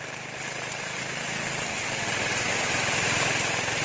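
Small motorcycle engine of a tricycle running with a fast low throb, growing slightly louder, under the steady hiss of heavy rain.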